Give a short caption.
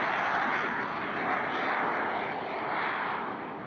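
Cessna A-37B Dragonfly's twin General Electric J85 turbojets as the jet flies past and climbs away.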